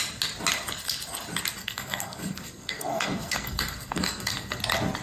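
A spoon stirring a thick wheat-flour paste in a small glass bowl, clicking and scraping against the glass in an irregular run of several ticks a second.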